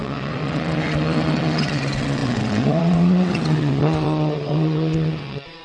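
Subaru rally car's flat-four engine running hard at speed on a gravel stage as the car comes toward and past at full throttle. The engine note dips and climbs again about halfway through, then cuts off near the end.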